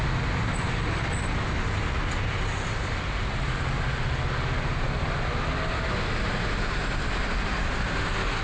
Sec., Jianguo N. Rd., Zhongshan Dist. - on the Road
Environmental sounds, Walking on the road, Motorcycle sound, Traffic Sound, Binaural recordings, Zoom H4n+ Soundman OKM II